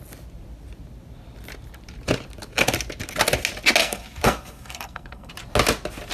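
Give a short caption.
Plastic VHS clamshell cases and cassettes being handled.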